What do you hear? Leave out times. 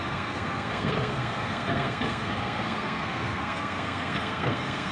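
Hitachi 310 hydraulic excavator's diesel engine working steadily as it loads and digs soft rock, with a few sharp clanks of the steel bucket against rock.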